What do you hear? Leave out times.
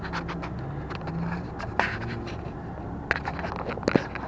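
Handling noise: a few sharp clicks and knocks over a steady low rumble.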